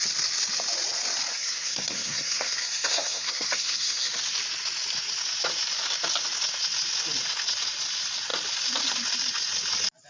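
A pot of rice at a rolling boil over a wood fire: a steady bubbling hiss with scattered small pops and crackles, cutting off suddenly near the end.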